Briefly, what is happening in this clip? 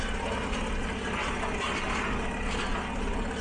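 Engine of an early steel-wheeled Huber tractor running steadily as the tractor is driven over dirt.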